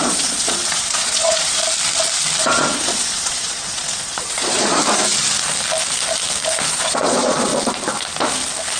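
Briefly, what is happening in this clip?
Onion, leek, carrot and beef cubes sizzling in a hot wok, with repeated spells of scraping and rustling as the food is stirred and tossed in the pan.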